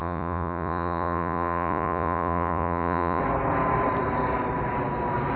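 Distant aircraft engine rumble overhead, with a thin engine whine slowly dropping in pitch as it passes. Crickets chirp steadily in the background.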